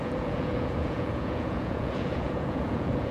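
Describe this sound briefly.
Steady low drone of a cargo ship's engine going by, with a faint steady hum. Wind buffets the microphone in a few gusts.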